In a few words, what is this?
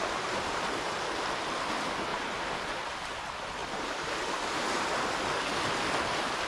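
lake waves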